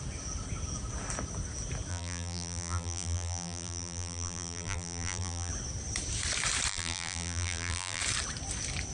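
Mostly quiet, with a faint steady high insect trill running throughout. About two-thirds of the way in comes a couple of seconds of crackly crinkling from a small plastic bag being handled.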